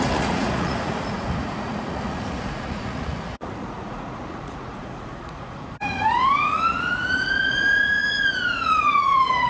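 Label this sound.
siren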